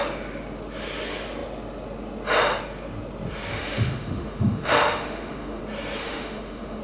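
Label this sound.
breathing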